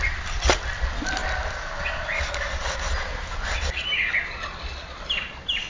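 Birds chirping: a short falling call repeated about twice a second in the second half, with a couple of sharp knocks near the start.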